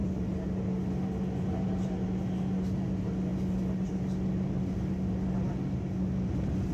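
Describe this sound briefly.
Madrid Metro Line 10 train running through a tunnel, heard from inside the car: a loud, steady rumble with a constant low hum.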